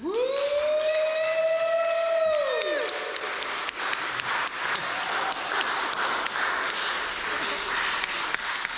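A long, high held note that glides up, holds for about three seconds and falls away, then steady applause and cheering from a crowd of wedding guests.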